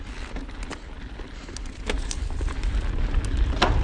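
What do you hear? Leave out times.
Wind buffeting the ride camera's microphone over the tyres of an Evil Wreckoning 29er mountain bike rolling fast on a dirt trail, with scattered clicks and knocks from the bike over bumps.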